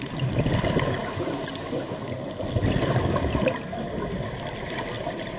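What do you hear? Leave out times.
Scuba diver breathing through a regulator underwater.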